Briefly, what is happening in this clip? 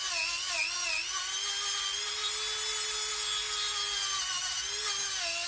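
Electric drill running a steel wire brush on a steel wheel rim.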